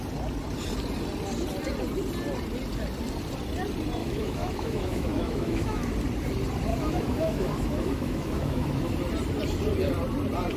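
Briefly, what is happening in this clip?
Busy city street ambience: steady traffic rumble under the chatter of passers-by.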